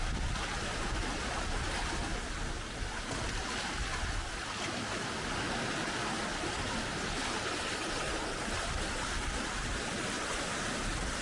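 Sea waves washing onto the beach in a steady, shifting hiss, with wind rumbling on the microphone.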